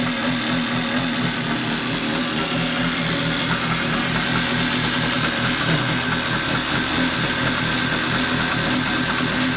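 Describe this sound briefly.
1987 Kawasaki X2 jet ski's two-stroke twin engine idling steadily as it warms up.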